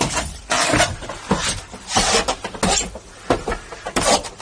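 Footsteps and clothing rustle of a person walking down a stairway, in irregular scuffing bursts about every half second to second.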